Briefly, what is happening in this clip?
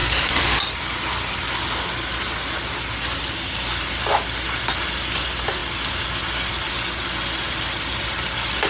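Rabbit pieces sizzling as they sauté in butter in a pot, a steady hiss, with scattered sharp clinks of metal tongs against the pot.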